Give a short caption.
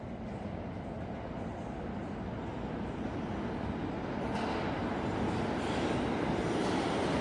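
New York City subway train, an R train, running in alongside the platform.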